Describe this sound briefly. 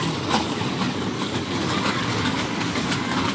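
Small fairground kiddie train running on its steel track, the wheels rattling with frequent irregular clicks over a steady rumble.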